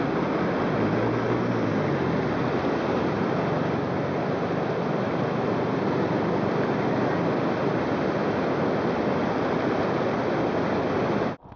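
Rushing white-water river rapids: a steady, loud rush of water that cuts off suddenly near the end.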